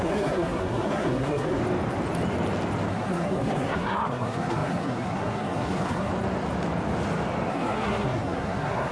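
Busy city street ambience: indistinct chatter of many passers-by over the steady noise of traffic, with two brief high voice-like calls, one at the start and one about three and a half seconds in.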